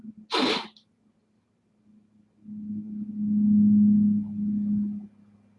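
A single sharp sneeze about half a second in. A couple of seconds later comes a low, steady hum lasting about two and a half seconds.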